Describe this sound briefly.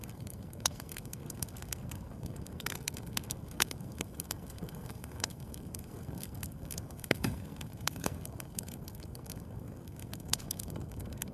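Crackling: a steady low rush with irregular sharp pops and clicks scattered through it.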